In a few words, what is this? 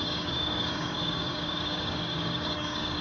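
CNC router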